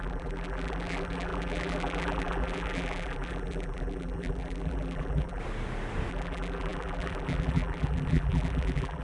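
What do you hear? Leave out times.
Sea water rushing and churning along the hull of a moving cruise ship, a steady wash.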